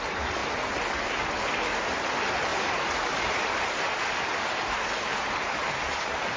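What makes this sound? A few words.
applause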